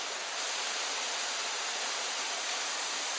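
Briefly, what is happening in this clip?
Mitaru Gongen Falls, a narrow waterfall, pouring into its rock plunge pool: a steady, even rush of falling water.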